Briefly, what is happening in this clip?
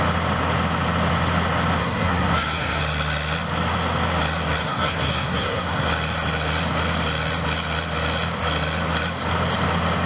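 Diesel engine of a Timberjack 1070 wheeled forestry harvester running steadily under load while the machine drives and works its boom.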